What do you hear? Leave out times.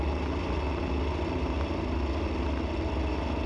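Dune buggy engine running loud and steady at speed, its pitch drifting a little up and down with the throttle, over a heavy low rumble.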